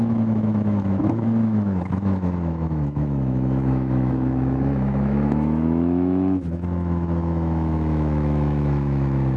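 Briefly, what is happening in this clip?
BMW R1250 GS Adventure's 1254 cc boxer twin engine under hard riding. The revs climb under acceleration and fall away off the throttle, over and over, with a few sudden drops in pitch at gear changes.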